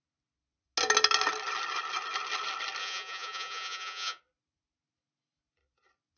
Plate Plastic Ceramic Dropped On Floor Pack
Breaking, Breaking-Glass, Broken, Ceramic, Cleaning, Clink, Clinking, Crack, Cracking, Crash, Cutlery, Ding, Dinner, Dong, Foley, Fork, Glass-Jar, Hit, Jar, Kitchen, Knock, Metal, Plastic, Plate, Shatter, Shattering, Table